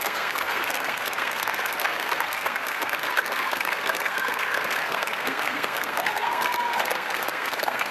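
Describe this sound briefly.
Large audience applauding steadily, with a few brief calls from the crowd rising above the clapping.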